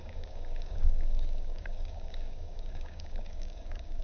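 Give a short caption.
Underwater sound picked up through a camera housing: a low, uneven rumble of water moving past it, swelling and fading, with faint crackling and ticking throughout.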